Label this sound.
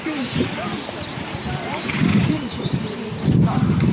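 horse hooves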